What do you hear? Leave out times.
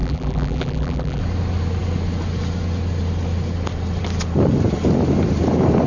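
2000 GMC Sonoma pickup's engine running steadily with a low hum as the truck drives across a field.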